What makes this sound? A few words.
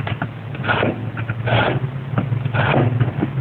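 wooden mechanism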